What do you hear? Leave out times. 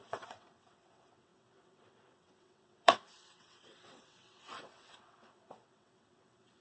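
Pages of a coloring book being turned by hand: soft paper rustles and swishes.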